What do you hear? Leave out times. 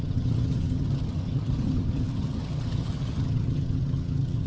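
2019 Mustang GT's 5.0-litre V8 through an MBRP cat-back race exhaust, heard from inside the cabin.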